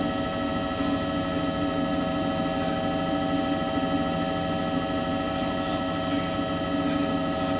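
Steady droning hum made of several unchanging tones, high and low, over a rough low rumble, holding level throughout.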